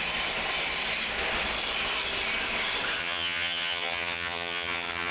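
Woodworking lathes running while tools cut into the spinning wood, a steady dense rasping noise.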